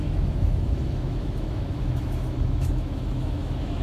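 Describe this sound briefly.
Steady low road rumble inside a moving car, with tyres hissing on wet, slushy pavement.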